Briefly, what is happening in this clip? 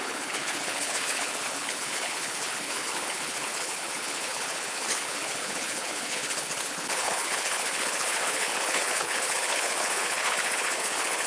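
Miniature railway train on the move, heard from a coach behind its small steam-outline locomotive: a steady small-engine note with wheels rolling on the rails and occasional clicks.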